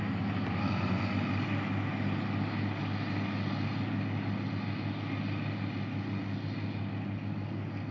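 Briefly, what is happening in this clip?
John Deere 4955 tractor's six-cylinder turbo diesel running steadily under load while pulling a lime spreader, fading gradually as it moves away.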